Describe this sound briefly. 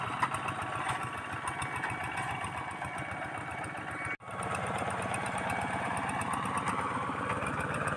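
Single-cylinder diesel engine of a two-wheel hand tractor running steadily under load while it ploughs.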